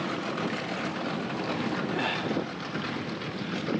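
Boat's outboard motor running steadily at trolling speed, mixed with wind and rushing water.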